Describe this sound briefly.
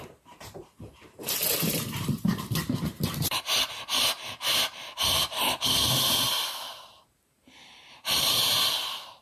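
Two Pomeranians at play: quick clicks and scrabbles of paws on a wooden floor, and bursts of breathy huffing and panting.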